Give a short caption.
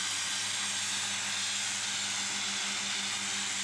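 Fendt 826 Vario tractor's six-cylinder diesel running steadily under load while its Kuhn FC 9530D triple disc mower cuts grass with a strong hiss from the spinning mower discs.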